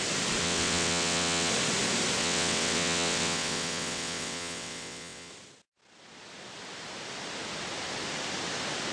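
Steady, even rushing noise of the outdoor ambience. It drops out briefly about five and a half seconds in and fades back up.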